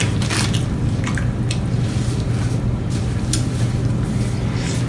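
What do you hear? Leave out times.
Two people chewing mouthfuls of burger, with wet smacking mouth sounds and scattered short clicks, over a steady low hum.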